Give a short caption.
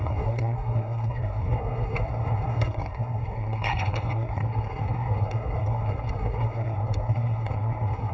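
Steady low rumble of wind and tyre noise on a handlebar-mounted camera while a bicycle rides over pavement, with a few small knocks from bumps.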